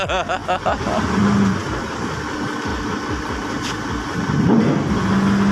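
Diesel engine idling steadily, a low even hum.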